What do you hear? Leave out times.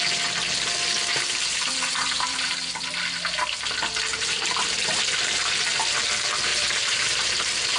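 Duck pieces deep-frying in a wok of hot oil.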